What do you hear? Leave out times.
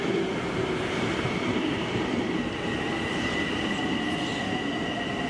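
Bombardier M7 electric multiple-unit train pulling into the platform and braking to a stop.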